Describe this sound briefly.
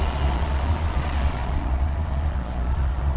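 Steady low rumble of street traffic.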